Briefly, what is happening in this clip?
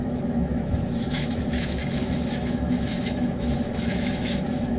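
A steady low machine hum.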